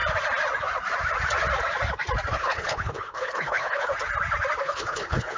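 A flock of domestic geese honking and cackling together, many calls overlapping without a break.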